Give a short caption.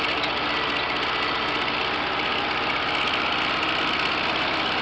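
A 1956 Farmall Cub's small four-cylinder flathead engine running steadily as the tractor is driven.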